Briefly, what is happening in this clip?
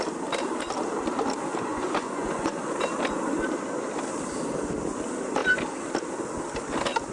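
Steel wheels rolling along railway track: a steady rumble with irregular clicks and knocks as the vehicle moves.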